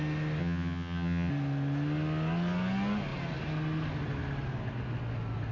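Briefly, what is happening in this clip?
Polaris snowmobile engine running under throttle as the sled rides along a trail, heard close from the rider's seat, its pitch rising and falling with the throttle.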